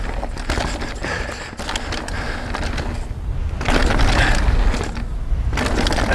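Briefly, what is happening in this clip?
Mountain bike riding fast down a dirt trail: tyres rolling and crunching over the ground and the bike rattling, with a heavy low rumble that drops away briefly a few times.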